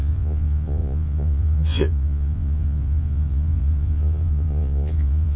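Steady low rumble of a car's engine and road noise heard from inside the cabin, with a brief sharp rustle about two seconds in.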